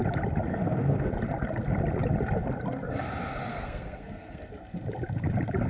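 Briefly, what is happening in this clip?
Scuba diver breathing through a regulator underwater.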